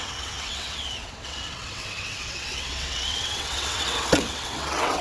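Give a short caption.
Electric 1/10 scale Tamiya TT-01/TT-02 RC cars running on tarmac, their motors whining up and down in pitch as they accelerate and slow through the corners.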